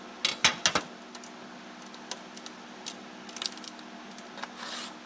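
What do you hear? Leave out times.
A metal straightedge sliding and scraping on a 14-gauge steel sheet while lines are marked along it.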